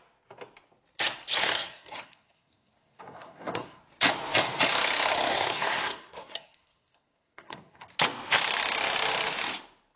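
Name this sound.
cordless driver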